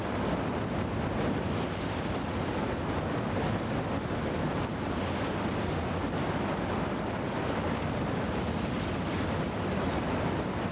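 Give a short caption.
Loud, steady rush of big whitewater rapids, the churning water making a continuous noise with no break.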